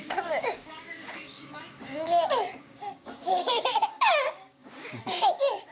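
A baby laughing and squealing: a string of short, high calls that sweep up and down in pitch, with brief pauses between them.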